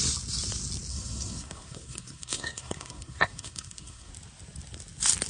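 Sausage sizzling on a hot cast-iron grill pan over wood coals, the sizzle fading after about a second and a half, with a few sharp crackles. Near the end, two short crisp rustling crunches as a bunch of dry herb stems is handled over the open clay pot.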